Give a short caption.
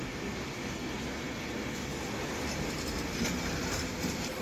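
Mat64 electric multiple unit accelerating out of the station, its traction motors humming with a pitch that climbs as it gathers speed, over the rumble of its wheels on the rails.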